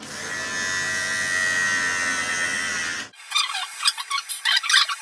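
Electric hair clippers switched on and buzzing steadily for about three and a half seconds, then cutting off abruptly. Irregular clicks and rustling follow.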